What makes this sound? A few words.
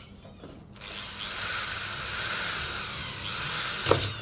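drill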